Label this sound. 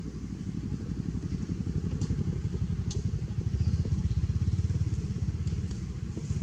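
motor vehicle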